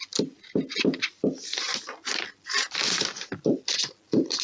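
Glue stick rubbed across a sheet of paper in a quick series of short scraping strokes, with the paper rustling under the hands.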